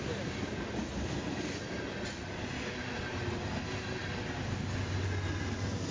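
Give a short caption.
Freight train cars rolling past close by, wheels clicking steadily over the rail joints, with faint high wheel squeals now and then.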